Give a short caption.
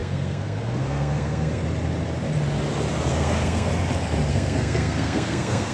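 Low rumble of a double-deck electric intercity train running away into the distance.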